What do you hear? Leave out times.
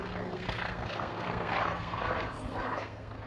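Agusta A129 Mangusta attack helicopter flying a display manoeuvre.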